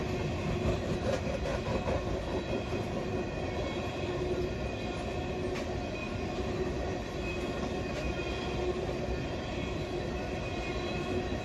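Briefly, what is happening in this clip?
Freight train of coal gondola cars rolling past: a steady rumble of steel wheels on the rails, with a few steady high-pitched metallic tones over it.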